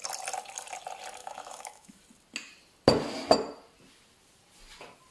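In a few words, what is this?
pouring liquid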